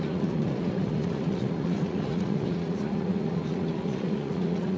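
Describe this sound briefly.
Cabin noise of an Airbus A320 rolling out on the runway after landing.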